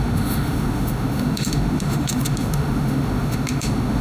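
Cast metal pieces of a Hanayama Cast Marble puzzle clicking lightly against each other as they are fitted together by hand. There are a few faint, scattered clicks, most of them from about one and a half seconds in.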